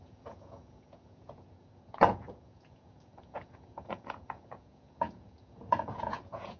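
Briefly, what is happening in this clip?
A metal spoon knocking and scraping against a steel cooking pot as a thick meat curry is served out, with scattered clinks and knocks of dishes. A faint steady hum runs underneath.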